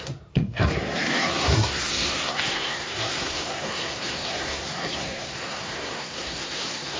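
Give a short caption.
Handheld shower head spraying water onto an Apache 4800 hard plastic case in a bathtub: a few short clicks.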